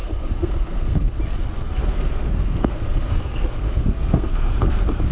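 Wind buffeting the microphone and tyre rumble of a mountain bike riding on a rough paved road: a loud, steady low rumble with scattered light clicks and rattles.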